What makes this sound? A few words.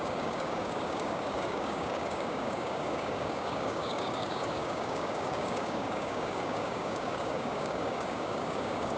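rain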